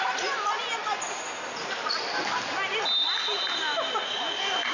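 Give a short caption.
Live game sound in a basketball gym: a basketball bouncing on the court amid the voices of players and spectators.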